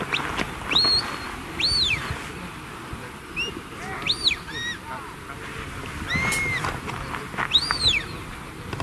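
Shepherd's whistle commands to a working sheepdog: a series of short, faint whistles, each rising and falling in pitch, spaced about a second apart, with one longer, lower whistle about six and a half seconds in.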